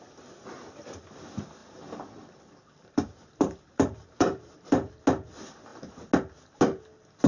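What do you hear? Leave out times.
Hammer driving nails into wooden boards.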